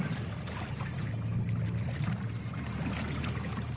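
A steady low rumble with water lapping and trickling over it, a dark riverside film ambience.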